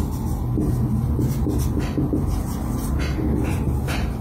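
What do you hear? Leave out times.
Felt-tip marker writing on a whiteboard: a run of short, irregular pen strokes and squeaks.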